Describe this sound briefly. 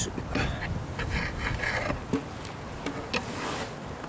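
Knife and fork working on a plate, cutting through a burger: scattered light clicks and taps with a short stretch of scraping.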